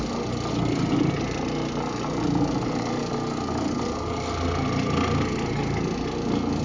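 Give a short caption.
Oreck Orbiter orbital floor machine running on carpet: a steady motor hum with the pad scrubbing the pile.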